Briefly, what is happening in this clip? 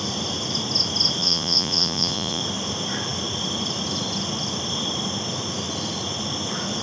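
Night insect chorus: a steady, high-pitched shrilling of crickets.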